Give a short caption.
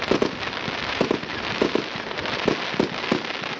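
Aerial fireworks bursting in a continuous barrage.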